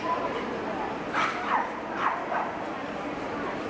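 A dog yipping: about four quick, high yips in the middle, each falling in pitch.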